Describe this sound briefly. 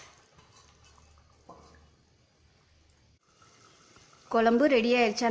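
A steel lid and ladle clinking against an aluminium kadai, between two stretches of a voice.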